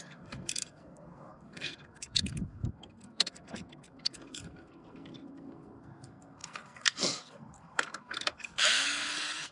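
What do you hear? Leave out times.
Hand ratchet clicking on an 8 mm socket as the throttle body bolts are loosened, with scattered knocks and clatter of tools and metal parts.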